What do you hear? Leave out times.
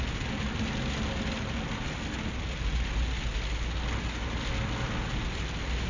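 Steady road noise inside a car driving in heavy rain: a low rumble of engine and tyres on a wet, flooded road, with rain on the windscreen.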